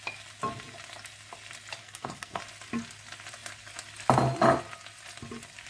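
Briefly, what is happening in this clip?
Wooden spatula stir-frying sliced bamboo shoots and pork belly in red curry paste in a wok, with a light sizzle under frequent clicks and scrapes of the spatula against the pan.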